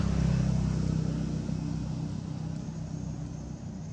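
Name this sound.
engine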